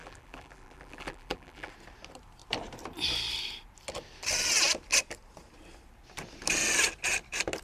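Small cordless drill-driver whirring in three short bursts as it drives the part's small screws, run lightly so as not to crack the part, with light clicks and handling knocks between the bursts.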